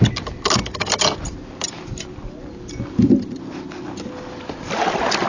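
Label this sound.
kayak paddle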